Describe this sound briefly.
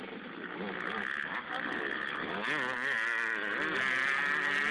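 Motocross dirt bike engine revving up and down with the throttle as the bike rides past.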